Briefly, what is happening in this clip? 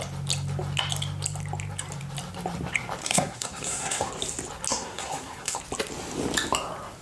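Close-miked wet licking and lip smacking on a small glass plate coated in sticky buckwheat honey: a dense, irregular run of quick wet clicks and smacks.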